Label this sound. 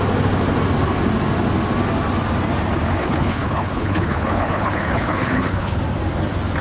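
dump truck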